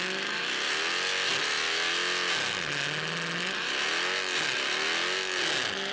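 Dodge Charger doing a burnout: the engine revs high, its pitch dipping and climbing again several times, over a steady loud screech of spinning rear tyres.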